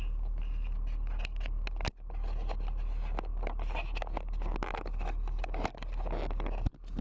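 Heavy snow-clearing machine's engine running steadily under load, with irregular scraping and crackling clicks as its front end works through packed snow.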